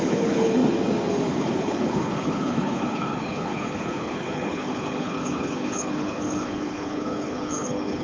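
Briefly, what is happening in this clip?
London Underground 1992 tube stock trains running through an open-air platform.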